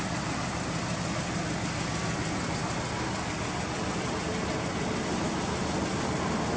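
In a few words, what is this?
car engine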